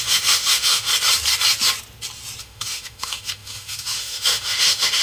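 Wilkinson shaving brush working Arko shaving-soap lather into beard stubble: a rapid, rhythmic bristly rubbing of about five strokes a second. It eases off in the middle and picks up again near the end.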